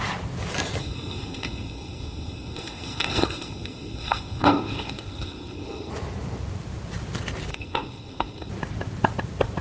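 Metal parts of a 200-4R transmission front pump, the pump body and the stator shaft, clicking and knocking against each other as they are turned by hand to line up their bolt holes. Scattered light clicks, with one sharp knock about four and a half seconds in and a run of small quick ticks near the end.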